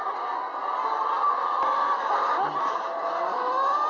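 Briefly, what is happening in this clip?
A crowded flock of laying hens clucking and chattering all at once, many calls overlapping into a continuous murmur.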